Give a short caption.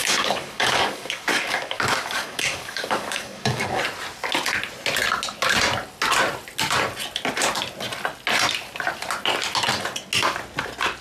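Hot frying pan sizzling with a steady hiss that slowly dies away as sauce settles over spaghetti and mussels.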